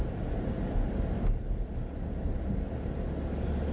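Inside a moving car's cabin: steady low road and engine rumble while driving.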